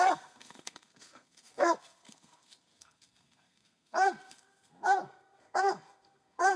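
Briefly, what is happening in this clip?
Small hound dog barking at a raccoon caught in a trap.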